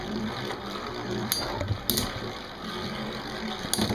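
Two metal-wheeled Beyblade spinning tops whirring in a plastic stadium, with three sharp clacks as they strike.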